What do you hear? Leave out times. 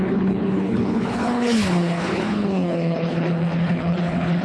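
Racing car engines running hard and passing close by, with several gear changes heard as sudden steps in pitch.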